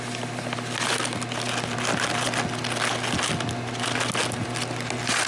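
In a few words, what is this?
plastic bag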